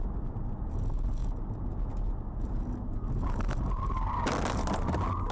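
Loud, deep vehicle noise with a harsher, higher sound joining about three seconds in; it cuts off suddenly shortly before the end.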